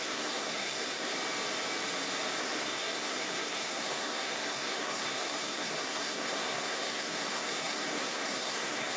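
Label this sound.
vacuum cleaner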